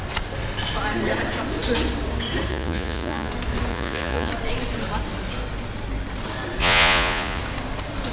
Eingangshalle zu einem Kino Center, Hintergrundsmuzak, Werbeankündigungen, Warteschlange an der Kasse, Ticket- Kommunikationen
soundmap nrw: social ambiences/ listen to the people - in & outdoor nearfield recordings
24 January 2009, ~17:00